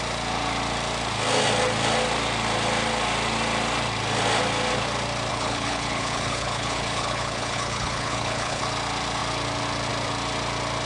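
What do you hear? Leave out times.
Timberking B-20 portable bandsaw mill's engine running steadily.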